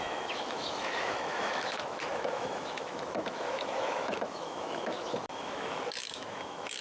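Scattered metallic clicks and ticks of a spark-plug socket and extension being worked onto the plug and turned in by hand on a motorcycle's finned cylinder head, with two short bursts of ratchet clicking near the end.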